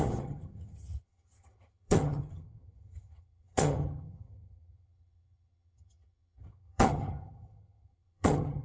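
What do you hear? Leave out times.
Light tapping and scraping of a chisel on timber.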